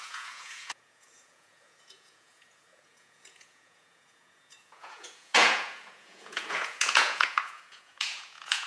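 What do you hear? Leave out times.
A string of kitchen handling noises.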